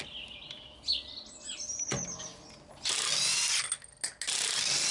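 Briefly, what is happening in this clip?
Cordless impact wrench undoing the wheel nuts, in about five short loud bursts one after another.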